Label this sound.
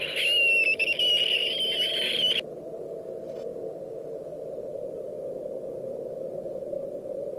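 sound effect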